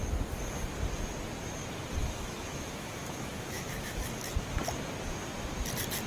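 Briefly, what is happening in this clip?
Insects trilling steadily at one high pitch.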